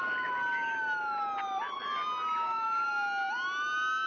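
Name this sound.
siren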